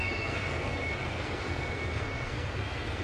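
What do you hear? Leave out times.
Double-stack intermodal freight train of well cars rolling past: a steady rumble of wheels on rail.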